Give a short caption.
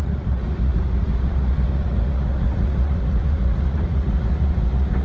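Wind buffeting the microphone over a low, steady engine drone on the water.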